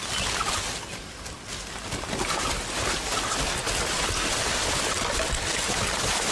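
Footsteps and rustling of people moving quickly through jungle undergrowth: irregular crunching steps, with leaves and branches brushing.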